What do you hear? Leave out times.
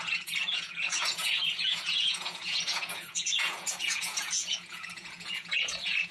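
A flock of budgerigars chattering, with rapid chirps and short squawks overlapping throughout.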